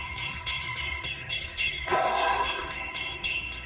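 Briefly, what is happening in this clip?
Air horn of Iowa Interstate GP38-2 locomotive 712 sounding a sequence of long blasts with a couple of short ones, blowing for grade crossings.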